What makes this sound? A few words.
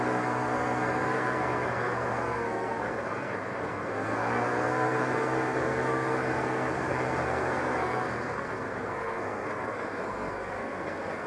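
snowmobile engine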